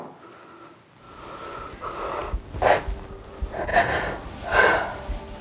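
Heavy, uneven breaths and gasps from people in an emotional embrace, about five of them spread through the moment.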